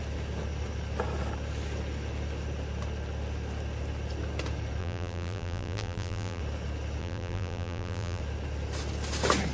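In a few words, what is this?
hum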